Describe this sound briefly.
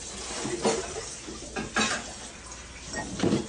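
Kitchen clatter: dishes and cutlery clinking and knocking now and then, about half a dozen separate knocks over a faint steady background hiss, as dishes are washed and food is prepared.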